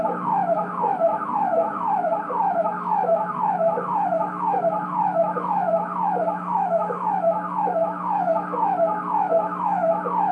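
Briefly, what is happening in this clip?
Police siren sounding in rapid yelp mode: a quick falling tone repeating evenly without a break.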